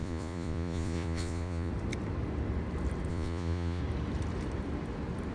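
Steady low outdoor rumble with a few faint clicks of forks against plastic food containers as spaghetti is eaten.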